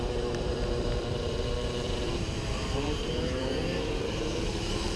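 Small 48cc racing scooter engines running at high revs, a steady buzz whose pitch wavers up and down.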